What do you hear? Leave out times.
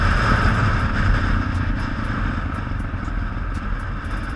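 Yamaha XT600 single-cylinder four-stroke engine running on the move, with wind rushing over a helmet-mounted microphone.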